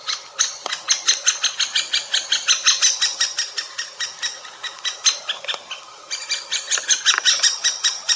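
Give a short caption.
Great spotted woodpecker nestlings giving their begging calls from inside the nest hole.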